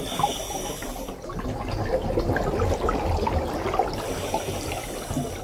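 Scuba diver breathing underwater through a regulator: a hissing inhale, a stretch of burbling exhaled bubbles starting a second in, then another hissing inhale near the end.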